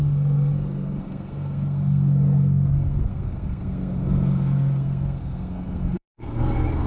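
Vehicle engine running steadily with a low hum that swells and eases, cutting out briefly twice near the end.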